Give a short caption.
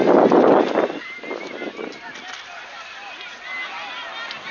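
Distant overlapping voices of players and spectators calling out across a youth soccer field.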